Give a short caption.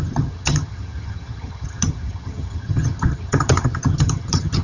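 Typing on a computer keyboard: runs of quick keystrokes with short pauses between them, as Forth commands are entered.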